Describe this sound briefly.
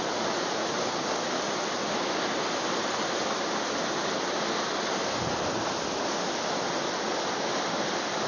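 A nearby waterfall giving a steady, unbroken rush of falling water.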